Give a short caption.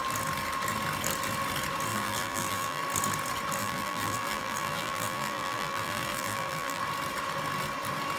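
Electric hand mixer running steadily with a motor whine.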